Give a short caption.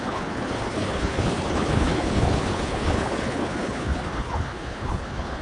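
Choppy sea washing and breaking around a pier's pilings, with gusting wind rumbling on the microphone.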